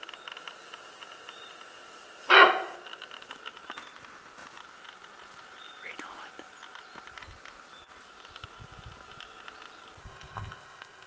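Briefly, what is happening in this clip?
Sika deer barking: three short, loud, sharp barks, the first two close together and the third after a long gap. The bark is the sika's alarm call.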